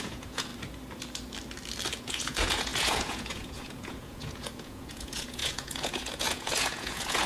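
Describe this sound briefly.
Trading-card packs and box packaging from a 2020 Panini Select Baseball box being handled and torn open.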